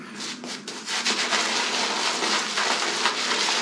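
Omega Roma Colosseum boar shaving brush bristles swirling and rubbing through shaving soap lather: a steady scrubbing rustle that grows louder about a second in.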